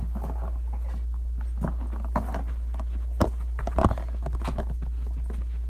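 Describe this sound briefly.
Scattered light knocks and thumps.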